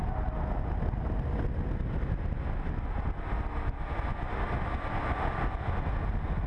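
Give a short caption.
Porsche 993's air-cooled flat-six engine pulling hard through an autocross run, its pitch climbing repeatedly and dropping back as the driver accelerates, lifts and shifts. Heard through a camera mounted on the outside of the car, under heavy wind and road rumble.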